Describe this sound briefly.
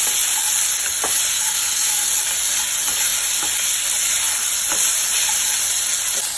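Diced vegetables (bell peppers, onion, broccoli, corn) sizzling in a hot pan as a spatula stirs and turns them, with a few light scrapes and taps of the spatula against the pan.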